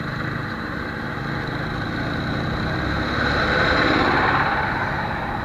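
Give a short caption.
TVS Apache RTR 180 motorcycle's single-cylinder engine running at a steady cruise under wind and road noise.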